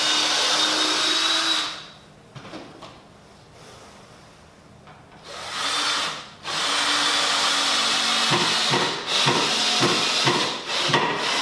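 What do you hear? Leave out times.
Cordless drill driving screws into the wooden parts of an Adirondack chair.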